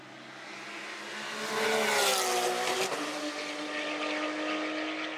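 Race car passing at speed. The engine grows louder as it approaches, peaks about two seconds in with a falling pitch as it goes by, then fades as it moves away.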